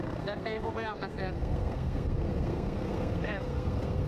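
Loud, steady street traffic noise of running vehicle engines, with a steady engine hum setting in about two seconds in, under a few spoken words.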